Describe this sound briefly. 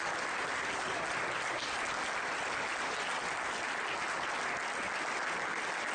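Audience applauding, one long steady round of clapping.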